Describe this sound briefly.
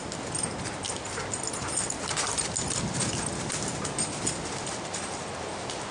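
Weimaraner running over dry fallen leaves.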